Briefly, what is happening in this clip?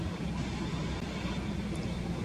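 Jet airliner engines running at taxi power: a steady low rumble with a faint, steady high whine over it.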